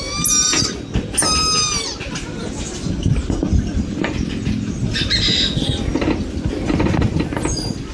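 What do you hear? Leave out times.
Brahminy kite calling.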